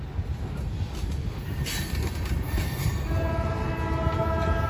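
Freight cars rolling past close by: a steady low rumble of wheels on rail, growing louder, with a few clacks. From about three seconds in, a steady high-pitched squeal of steel wheels against the rail.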